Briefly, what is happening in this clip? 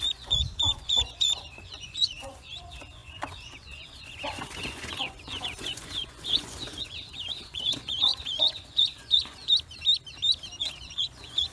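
Newly hatched ducklings peeping.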